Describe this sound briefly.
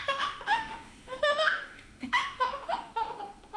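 A baby giggling in repeated bursts of laughter, with short pauses between them.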